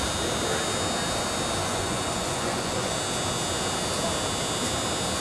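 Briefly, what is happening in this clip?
Steady indoor-arena background noise with a faint electrical hum and indistinct murmur.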